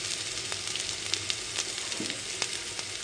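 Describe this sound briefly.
Ginger-garlic paste sizzling in hot oil in a clay pot, a steady hiss with many small crackles and pops as the raw paste fries.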